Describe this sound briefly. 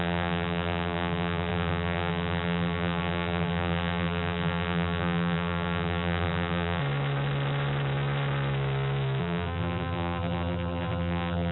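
Single-cylinder glow-fuel model airplane engine and propeller running at high throttle, heard close up from the onboard camera.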